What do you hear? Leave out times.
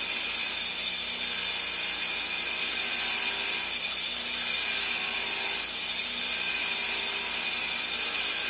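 Delta bench grinder running steadily, its fine wire wheel brushing a small brass temperature sender held against it: a bright, even hiss of wire bristles over the motor's hum.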